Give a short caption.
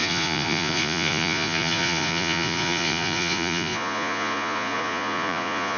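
IHC 1255XL tractor's six-cylinder diesel engine running under load while pulling a cultivator.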